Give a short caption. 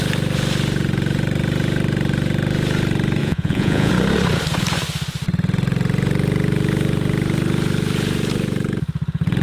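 Small Chinese ATV's engine revving hard under load as the quad is driven through a pile of brush and branches.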